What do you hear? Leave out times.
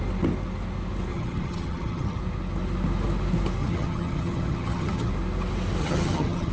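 Motor vehicle engine running with a steady low hum, with a few sharp knocks.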